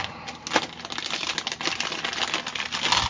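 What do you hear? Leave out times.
Clear plastic parts bag crinkling as it is handled, with small clicks of the parts inside.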